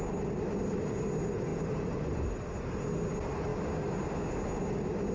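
Steady jet aircraft engine noise: a constant rumble with a thin, high steady whine above it.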